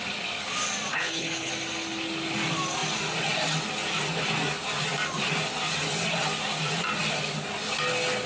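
Freshly added chopped onions sizzling in hot oil in a large metal pot, stirred with a long-handled ladle that knocks against the pot several times.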